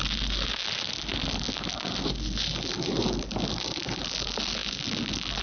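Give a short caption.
A small brush working foam over the silicone ear of a 3Dio binaural microphone, heard up close: a dense, irregular crackle of popping foam and scratching bristles.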